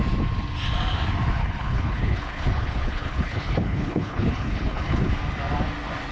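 Steady low rumble of a fishing boat's engine running, with wind buffeting the microphone and faint voices.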